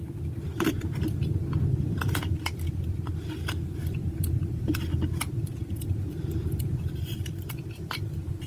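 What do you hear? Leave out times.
Whittling knife paring white pine by hand: irregular small clicks and short scraping cuts as chips come off.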